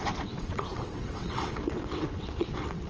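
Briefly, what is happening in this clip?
Close-miked chewing and wet mouth clicks of a person eating.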